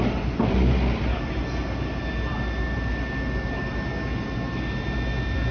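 Schröder SPB EVO up-down CNC folding machine running with a steady low hum, with two short knocks in the first second and a thin steady whine that comes in about one and a half seconds in.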